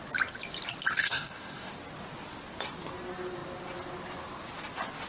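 Water splashing and dripping in a small stainless steel saucepan, busiest in the first second and a half, then a few single drips or clicks.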